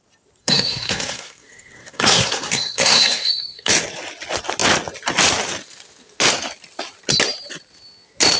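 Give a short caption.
A person pushing fast through forest undergrowth: footsteps crunching in dry leaf litter, with branches swishing and twigs snapping in quick irregular crashes.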